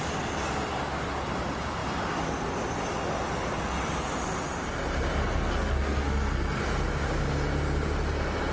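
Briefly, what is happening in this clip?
Steady highway traffic.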